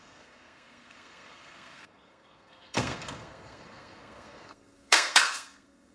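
A wooden door banging: one heavy thud about three seconds in that rings on for over a second, then two sharp bangs in quick succession about two seconds later. A steady hiss comes before the thud.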